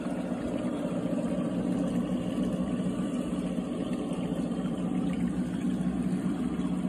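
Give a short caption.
Engine sound from an RC car's hobby-grade sound module, played through its on-board speaker.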